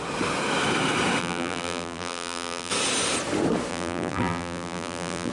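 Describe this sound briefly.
Small plastic action-figure parts handled between the fingers: soft rubbing and fiddling noise as a clear water-effect piece is fitted to a swap hand.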